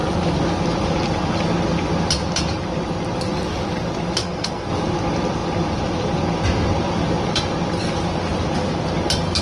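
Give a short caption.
Mutton karahi gravy bubbling in a metal karahi as it cooks down, stirred with a metal spatula that clinks and scrapes against the pan. There are scattered sharp taps.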